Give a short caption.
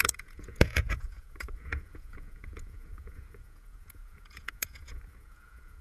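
Ice axe picks striking and biting into soft, wet waterfall ice: a series of sharp knocks and thunks.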